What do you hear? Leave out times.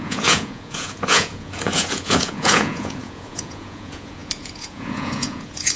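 Crinkling and rustling of a small plastic zip-lock bag being opened and handled, with irregular light clicks as a small metal knife and its carabiner clip are handled.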